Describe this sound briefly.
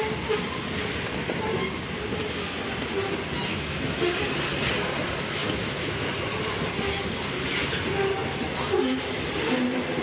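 Freight train wagons rolling past: a continuous rumble and rattle of steel wheels on the rails, with frequent short metallic squeaks and clanks.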